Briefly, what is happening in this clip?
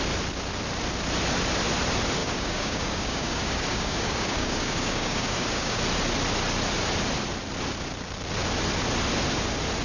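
Loud, steady rushing hiss like static, with a few short dips in level.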